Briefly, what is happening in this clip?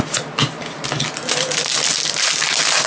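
Trading card packs being opened and the cards handled. A string of sharp clicks and flicks of card stock comes first.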